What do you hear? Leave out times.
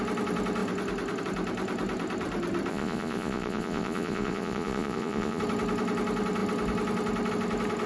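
Ricoma double-head embroidery machine stitching a design at speed, a steady fast mechanical chatter with a constant hum.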